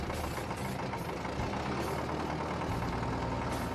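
Engine of a small John Deere crawler dozer running steadily at idle, a continuous low rumble.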